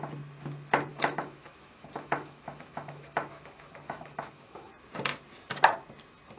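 Irregular clicks and knocks of hand tools and small metal parts: a screwdriver worked against the screws of a hand mixer's plastic casing and tools handled on a wooden table, the loudest knock about five and a half seconds in.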